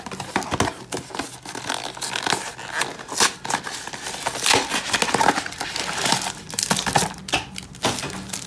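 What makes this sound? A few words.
plastic wrapper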